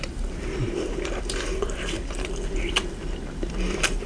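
Close-miked chewing of a Nutella-filled croissant: irregular, quick crackles and wet clicks of flaky pastry and spread in the mouth.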